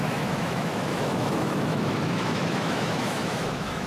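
Ocean surf: waves breaking and foaming in shallow water, a steady rush that swells slightly about two seconds in.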